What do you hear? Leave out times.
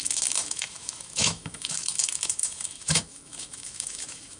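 Hands squeezing, stretching and kneading butter slime with crushed jelly cube slime mixed in. The result is irregular crunchy crackles and sharp pops as the squishy pieces inside are pressed and torn.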